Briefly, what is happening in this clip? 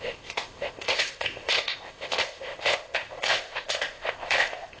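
Kitchen scissors cutting through the shell of a cooked king crab leg.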